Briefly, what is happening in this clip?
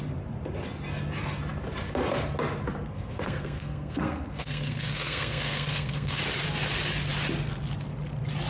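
Cardboard packaging and plastic wrap being handled: a box sliding, cardboard scraping and plastic crinkling, with a few sharp knocks as the box and pot are set down on the table.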